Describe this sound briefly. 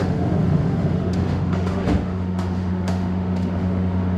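Stainless steel ladle and small steel serving bowls clinking and knocking on a steel counter as dal is served out, in scattered short clinks over a steady low kitchen hum.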